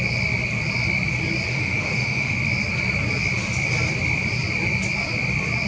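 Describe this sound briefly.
Night insects calling.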